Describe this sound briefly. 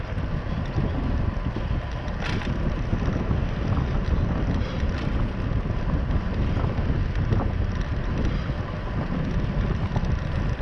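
Wind buffeting a GoPro Hero 7's microphone while cycling on a paved road: a steady low rumble, with a few brief clicks.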